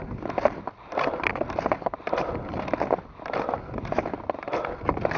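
Fischer skate skis scraping and swishing over packed snow in a skating stride, with sharp clicks among the strokes, which come in a steady rhythm under a second apart.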